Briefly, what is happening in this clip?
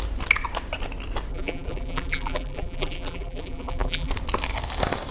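Close-up biting and chewing of a fried, sesame-coated Vietnamese rice-flour donut (bánh cam donut). Its crisp fried crust crunches in many small crackling clicks, over a low steady hum.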